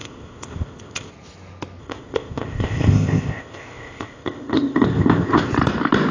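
Hands handling a WS-858 wireless karaoke microphone: scattered clicks and taps on its body and grille, a low rubbing rumble about two and a half seconds in, and a quicker run of clicks near the end.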